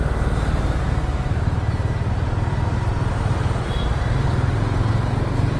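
Steady low rumble of a motor vehicle on the move: engine and road noise heard from on board, with no clear change or separate event.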